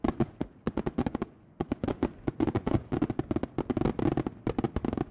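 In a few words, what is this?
fireworks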